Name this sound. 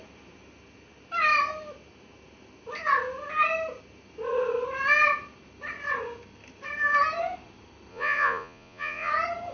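cat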